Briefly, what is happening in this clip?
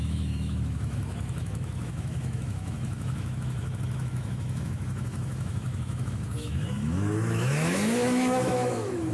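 Engines idling in stopped traffic, a steady low rumble.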